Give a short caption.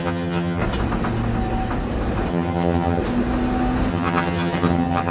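Tosaden streetcar running, heard from inside the driver's cab: a steady rumble of wheels on the rails.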